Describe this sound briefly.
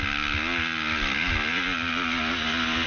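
2015 Yamaha YZ250F's single-cylinder four-stroke engine being ridden hard, its revs rising and falling again and again as the throttle is opened and shut.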